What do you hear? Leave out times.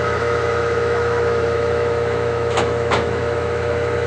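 Small outboard motor running steadily at low speed, a constant hum.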